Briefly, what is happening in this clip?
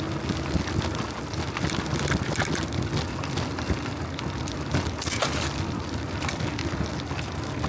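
Steady low rumble of wind and rolling noise from a bicycle being ridden.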